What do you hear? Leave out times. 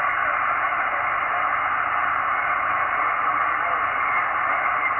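HF amateur radio transceiver receiving on 40-metre lower sideband with no voice on the channel.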